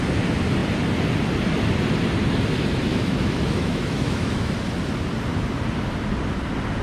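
Ocean surf breaking and washing over a rocky shore: a steady, loud rushing noise that eases slightly about four and a half seconds in.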